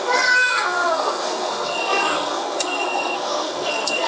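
A recording played back through a small Sony recorder's speaker: a high, pitched cry about a second long that falls in pitch, then a shorter one, over steady hiss. A faint high beep repeats on and off from halfway, with one sharp click.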